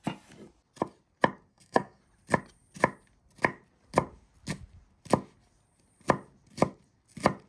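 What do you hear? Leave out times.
Kitchen knife cutting a yellow bell pepper on a wooden cutting board.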